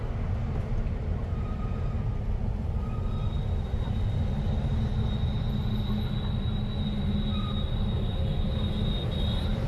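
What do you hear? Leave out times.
Steady low engine and road rumble of a moving truck, heard from the cab, with a few brief high tones over it like traffic horn toots.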